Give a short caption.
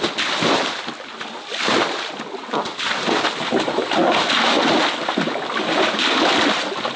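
Water in a shallow stream splashing and sloshing over and over in quick, uneven strokes, as it is stirred, scooped or waded through while fishing.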